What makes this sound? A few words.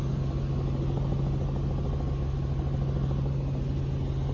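helicopter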